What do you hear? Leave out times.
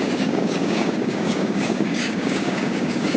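Freight train of open-top steel wagons rolling past close by: a steady rumble of wheels on rail with a run of clickety-clack from the wheels crossing rail joints.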